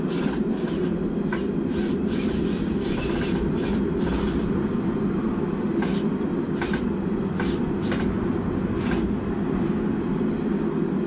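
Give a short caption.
Hammer blows on steel at a blacksmith's anvil, struck in bursts of several quick strikes with pauses between, over a steady low roar that runs throughout.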